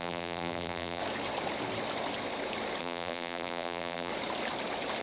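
Small waterfall trickling down a rock face into a shallow pool of stones, with a steady, even splashing.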